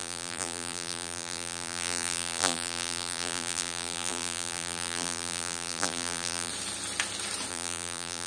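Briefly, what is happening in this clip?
Fish pieces with onion, tomato and green chillies sizzling in oil in a kadai while a steel spoon stirs them, the spoon now and then clicking and scraping against the pan.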